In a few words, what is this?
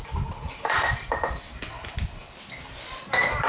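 pouring liquid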